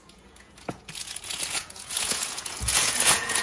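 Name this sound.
parchment paper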